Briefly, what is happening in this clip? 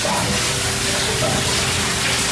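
Steady rush of running water.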